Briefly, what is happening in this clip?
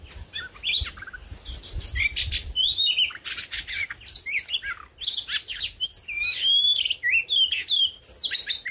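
Oriental magpie-robins singing.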